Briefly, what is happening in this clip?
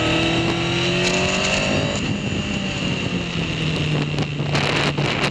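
Honda CBR sport motorcycle engine at speed on a track, revving up and down as the rider accelerates and brakes, with its pitch climbing and dropping several times. A steady rush of wind noise runs underneath.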